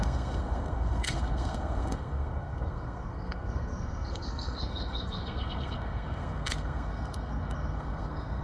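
Two sharp clicks, about one and six seconds in, as a bicycle brake cable and lever are handled, over outdoor ambience. A bird sings a quick descending run of high chirps in the middle.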